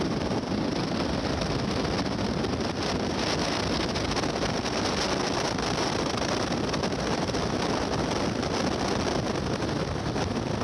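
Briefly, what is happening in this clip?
Steady, loud rush of wind on the microphone from a motorcycle riding at speed, mixed with the motorcycle's engine and road noise.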